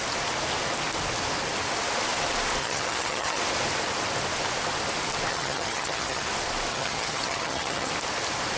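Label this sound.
rain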